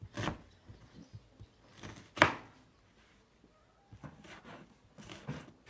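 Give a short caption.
Kitchen knife slicing and chopping onions on a wooden cutting board: irregular knocks of the blade striking the board.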